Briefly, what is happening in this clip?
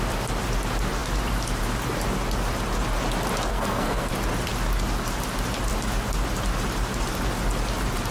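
Steady rain falling, an even hiss with many fine drop ticks, with low steady humming tones mixed in underneath.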